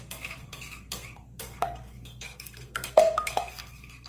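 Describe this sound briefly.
Fork beating raw eggs in a glass bowl: quick, irregular clicks of the fork against the glass.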